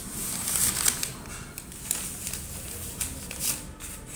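Rubbing and rustling handling noise with scattered soft clicks, as the recording phone is held and moved. It comes in uneven bursts, loudest about half a second in and again near the end.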